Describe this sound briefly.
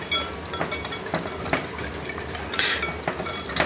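A utensil clinking and scraping against a glass bowl while stirring a thick marinade: irregular light clinks, some with a short ring.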